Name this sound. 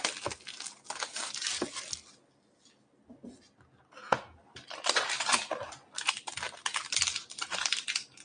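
foil wrapper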